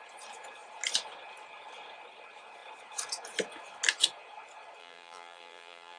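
Stiff photo cards being handled and flipped through, giving a few sharp clicks and taps of card stock: a pair about a second in, and a quick cluster around three and a half to four and a half seconds in.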